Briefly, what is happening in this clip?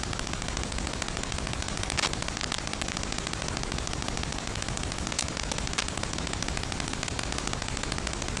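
Continuous crackling static made of rapid, closely packed clicks.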